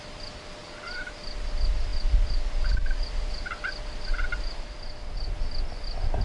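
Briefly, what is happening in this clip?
Wild turkey gobbler gobbling and calling, over a steady, evenly pulsing insect chirp and a low rumble.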